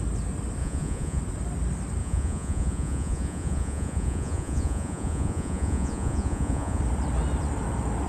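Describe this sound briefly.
Evening outdoor ambience: a steady high-pitched insect drone with scattered faint bird chirps, over a low continuous rumble.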